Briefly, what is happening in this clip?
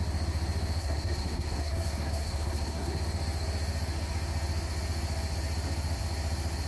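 Diesel engine driving a sawmill's vertical band saw, running steadily without change in pitch or level, while the band-saw blade cuts through a log.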